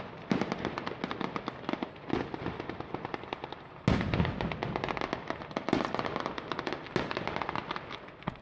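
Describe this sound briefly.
A daytime batteria sanseverese, a firecracker barrage fired in rapid sequence: dense crackling punctuated by sharp, louder bangs.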